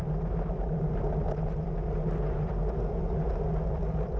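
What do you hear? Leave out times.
Steady wind rush buffeting a handlebar camera's microphone during a fast road-bike descent, mixed with tyre noise on the asphalt; a loud, even, low-pitched rumble with no breaks.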